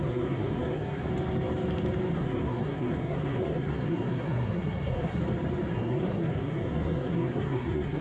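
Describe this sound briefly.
Scania Citywide CNG city bus heard from inside the passenger cabin while moving in slow traffic: a steady engine and drivetrain drone with a held hum.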